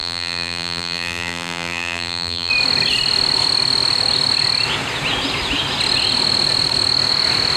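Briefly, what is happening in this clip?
Outdoor chorus of calling animals.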